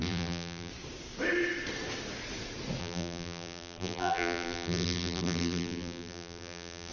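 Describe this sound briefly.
Aikido throws and breakfalls onto a padded mat.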